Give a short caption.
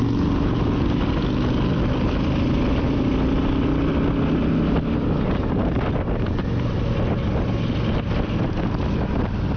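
Motorcycle engine running under way with wind noise over the microphone, its pitch shifting as the rider changes speed.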